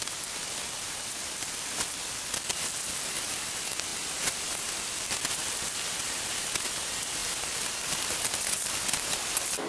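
Hand wet-sanding of a bare aluminium engine head cover with 1500-grit waterproof sandpaper, sped up into a continuous rain-like hiss dense with fine crackles. It cuts off just before the end.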